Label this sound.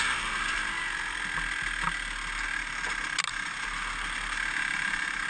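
dirt bike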